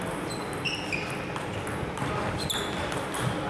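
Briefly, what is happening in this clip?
Table tennis balls clicking off bats and tables in rallies: an uneven run of sharp ticks, some ringing with a short high ping.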